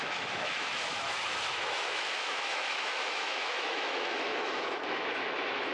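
Lockheed C-130 Hercules four-engine turboprop running loudly as it rolls along the runway, a steady heavy engine and propeller noise.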